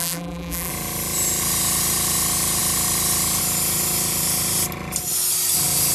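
Airbrush hissing as it sprays a thin glaze of corn syrup and water, over the steady pulsing hum of its small air compressor. Both stop briefly about five seconds in, then start again.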